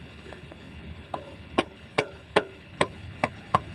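A plastic-headed mallet tapping a new rubber oil seal into a gearbox housing bore, seating it evenly. A couple of faint taps come first, then about seven sharp, evenly spaced knocks, roughly two and a half a second, each with a short ring.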